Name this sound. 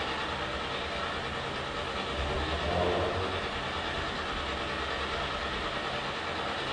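room tone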